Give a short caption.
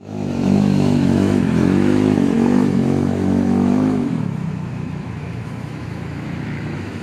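Small motor scooter engine running.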